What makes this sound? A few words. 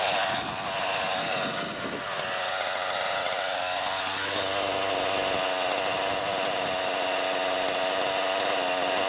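model engine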